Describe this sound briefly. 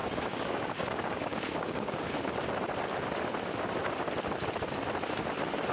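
Strong wind buffeting the camera microphone over water rushing and splashing past the hulls of a Weta trimaran sailing fast.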